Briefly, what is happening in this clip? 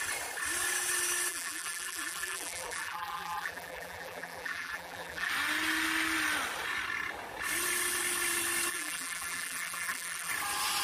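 Huina 1593 remote-control excavator's small electric motors and gearboxes whining in a series of short start-stop runs as the boom, arm and turret move.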